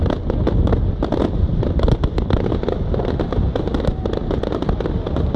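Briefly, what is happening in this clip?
Fireworks display: a dense, continuous barrage of bangs and crackling bursts.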